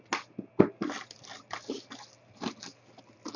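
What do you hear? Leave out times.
Clear plastic shrink-wrap being torn off a sealed trading-card box and crumpled in the hand.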